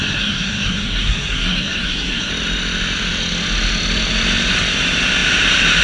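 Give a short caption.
Sport motorcycle's engine running at track speed with wind rushing over the bike-mounted microphone.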